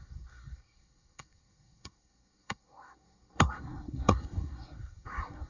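Machete blade striking and shaving a forked wooden slingshot frame against a tree stump: a series of sharp knocks about a second apart, the two loudest in the second half. An animal calls in the background through the second half.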